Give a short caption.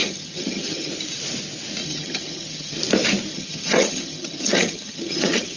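Chef's knife chopping dates on a cutting board.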